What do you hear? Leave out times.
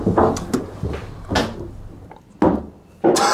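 Light knocks and rubbing on a wooden table.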